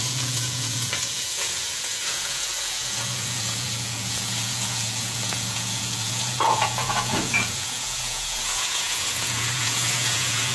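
Diced chicken breast sizzling in hot oil with sliced onions in a stainless steel pot while a spoon stirs through it, with a brief clatter about six and a half seconds in.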